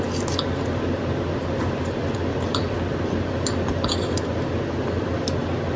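Table knife and fork cutting through a soft almond-topped cinnamon roll on a ceramic plate: scattered light clicks of metal cutlery against the plate and soft squishing of the bread. A steady low room hum runs underneath.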